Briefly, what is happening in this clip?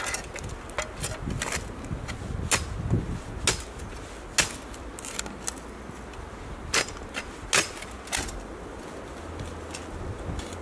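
Metal spade digging into soft forest soil: a run of sharp chops as the blade is driven in and the soil levered out.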